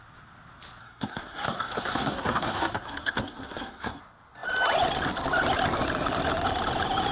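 RC Slash short-course truck scrabbling through dry leaves and brush, with dense crackling and clattering from about a second in. After a short lull near the middle it drives on across gravel, a steady whine from its motor and gears over the crunch of the tyres.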